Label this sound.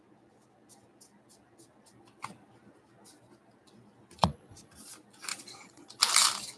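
card pack wrapper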